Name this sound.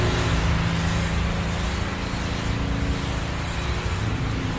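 traffic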